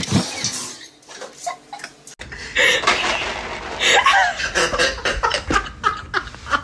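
People laughing in short, uneven bursts, with a wavering high-pitched call near the end.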